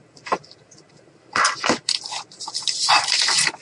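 Hard plastic clicks as a clear acrylic stamp block is pressed down and lifted off paper, two sharp clacks in quick succession, followed by a second or so of paper rustling as a freshly stamped paper bookmark is picked up.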